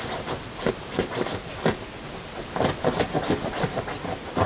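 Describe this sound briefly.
Small dog burrowing and nosing into a pillow.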